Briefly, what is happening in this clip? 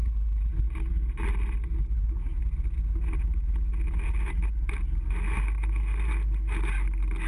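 ATV engine running steadily while riding over a rough trail, heard from a camera mounted on the machine: a constant low rumble with frequent small knocks and rattles from the bumps.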